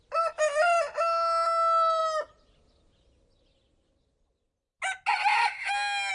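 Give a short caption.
Rooster crowing.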